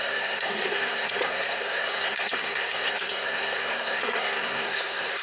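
Oscillating spindle sander running with a steady hum and scattered light clicks. Near the end a Brazilian cherry frame piece is pressed to the sanding belt, and the sound turns suddenly louder and harsher with a high steady tone for about half a second.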